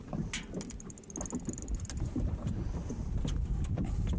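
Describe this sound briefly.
Wind rumbling on the microphone over water slapping against the hull of a small fishing boat, with scattered sharp clicks and knocks and a few short high hisses.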